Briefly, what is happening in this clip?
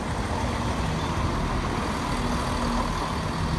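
CrossCountry Class 170 Turbostar diesel multiple unit passing close, its underfloor diesel engines humming and its wheels rumbling on the rails.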